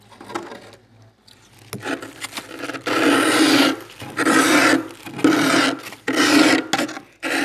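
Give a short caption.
Thick freezer frost being scraped off the walls.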